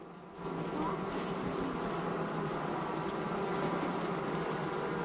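Honey bees at a hive buzzing as a steady, dense hum of many bees, softer for the first half second and then even.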